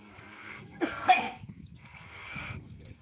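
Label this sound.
cattle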